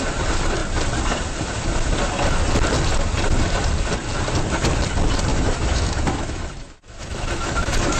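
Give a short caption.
Sleds being towed fast over packed snow: a steady noisy rush of runners over the snow with the towing vehicle's engine running underneath.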